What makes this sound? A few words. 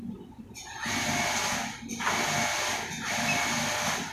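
sewing machine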